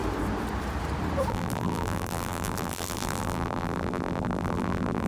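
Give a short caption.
Domestic hens scratching and pecking through dry leaf litter.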